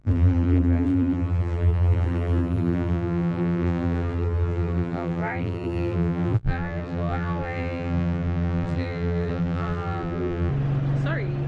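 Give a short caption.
City bus engine running, heard as a steady low hum from inside the passenger cabin.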